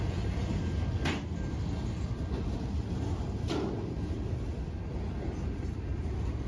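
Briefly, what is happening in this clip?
Freight train cars rolling past: a steady low rumble of steel wheels on rail.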